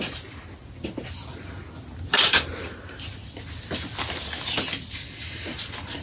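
Rustling and handling noises, with one sharp, loud crack about two seconds in and a longer hissy rustle a little later.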